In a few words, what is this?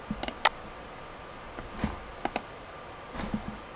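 computer mouse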